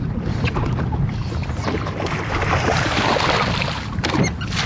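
A hooked bass thrashing and splashing at the surface beside the boat, loudest around two and a half to three and a half seconds in, over a steady low rumble of wind and water against the boat.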